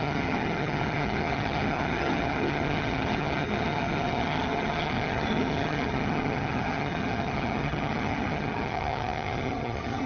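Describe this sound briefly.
Tracked JCB excavator's diesel engine running steadily under hydraulic load while it digs, with a few sharp clanks.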